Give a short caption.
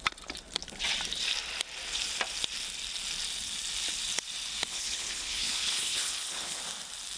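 Squid rings frying in hot oil on a metal baking tray over a wood fire, stirred with a spatula.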